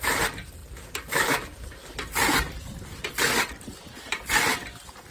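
Hand-cranked chaff cutter with an iron flywheel chopping green fodder: a short rasping chop about once a second as the blade slices through the grass being fed in.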